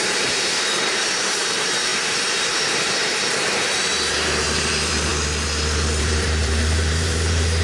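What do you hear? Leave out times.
Sikorsky Seahawk helicopter's turboshaft engines spooling up on the ground: a steady turbine hiss and whine.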